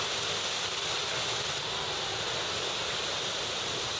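Shrimp cutter under way: a steady low engine drone mixed with water rushing along the hull and wind over the microphone.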